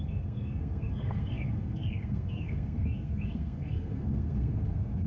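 Car moving slowly, heard from inside the cabin, with a steady low engine and road rumble. Over it comes a run of about eight short, high chirps, each falling in pitch, roughly two a second, and a single click about a second in.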